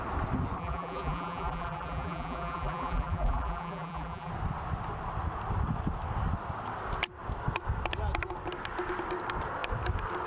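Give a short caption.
Strong wind buffeting the microphone.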